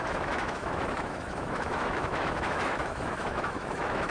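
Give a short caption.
Wind rushing over the microphone from the window of a moving 15-inch gauge miniature railway train, over the train's steady running noise. It is loud and continuous, with many small brief crackles.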